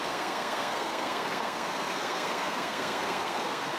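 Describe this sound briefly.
Mountain stream running over rocks and riffles, a steady rush of water.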